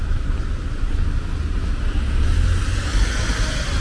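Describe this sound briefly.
Steady low rumble of a vehicle running.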